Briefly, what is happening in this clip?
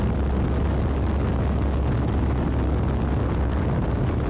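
Single-engine light aircraft's piston engine and propeller running steadily in cruise: a loud, even drone with a dense rushing noise over it.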